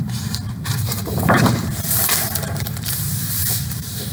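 Pages of a picture book being turned and handled, with several bursts of paper rustling.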